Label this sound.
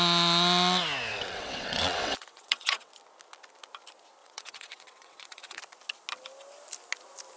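chainsaw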